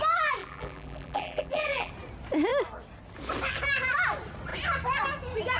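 Young children shouting and squealing in short high-pitched cries while they play, one after another with brief gaps, and a couple of sharp knocks about one and a half seconds in.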